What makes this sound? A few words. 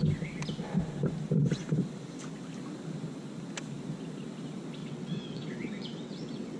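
bird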